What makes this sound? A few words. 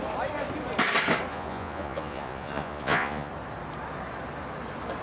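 ambience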